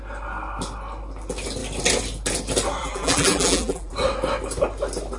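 Baked beans tipped over a man's head: an irregular run of wet splats and clicks, starting about a second in.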